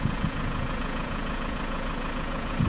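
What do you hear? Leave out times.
Fiat Ducato's 3.0-litre diesel engine idling steadily.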